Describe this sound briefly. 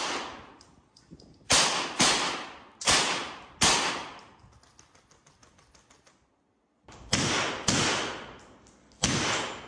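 Machine gun mounted on a robot dog firing single shots and short bursts at uneven intervals, each crack trailing off in an echo.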